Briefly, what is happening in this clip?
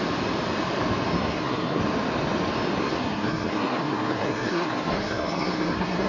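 Jet engines of taxiing airliners running at taxi power: a steady rumble with a faint whine on top.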